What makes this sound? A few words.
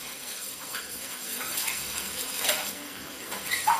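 kitchen utensils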